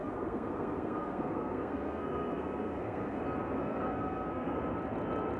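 Airbus A380 taking off, its four turbofan engines running at takeoff power as it rolls down the runway and lifts its nose: a loud, steady noise with a thin whine above it.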